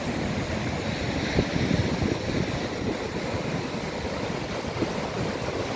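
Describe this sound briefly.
Heavy surf from a rough, surging sea breaking and washing over the boulders of a rock seawall.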